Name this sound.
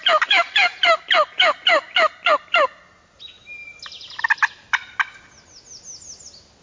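turkey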